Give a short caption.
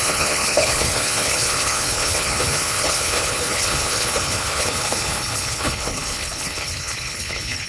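Food sizzling in hot oil in a small non-stick pan on a portable butane gas stove.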